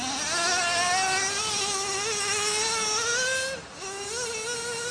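Traxxas Revo 3.3 nitro RC truck's small two-stroke glow engine running at high revs. Its pitch climbs steadily for several seconds, dips briefly just past the middle as the throttle eases, then rises again.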